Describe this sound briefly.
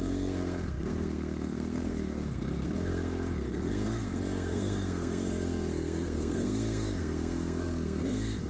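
Honda CRF250 dirt bike's single-cylinder four-stroke engine being ridden, revving up and down over and over, its pitch rising and falling with the throttle.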